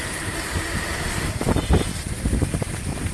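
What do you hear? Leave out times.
Street traffic noise heard from a moving vehicle on a busy street of cycle rickshaws: a steady low rumble.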